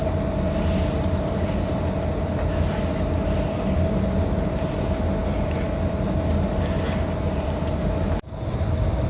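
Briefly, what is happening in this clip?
Steady low rumble of a coach bus on the road, heard inside the passenger cabin.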